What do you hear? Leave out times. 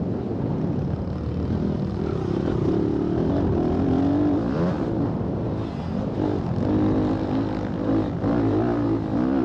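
Motocross bike engine revving hard under the rider's throttle, its pitch climbing and dropping again and again with short breaks as the rider shifts and backs off over the track. Heard close up from a camera mounted on the bike.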